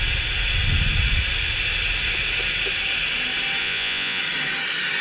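Compressed air hissing steadily through a pneumatic venturi vacuum oil extractor as it sucks warm engine oil out of the diesel's crankcase.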